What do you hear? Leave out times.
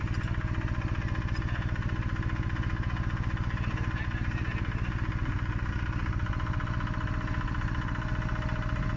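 Engine of a borehole drilling rig running steadily at constant speed, an even drone with no change in pitch.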